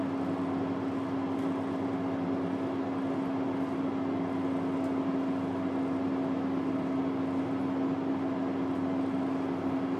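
Steady hum and hiss of room ventilation, a constant low drone that does not change.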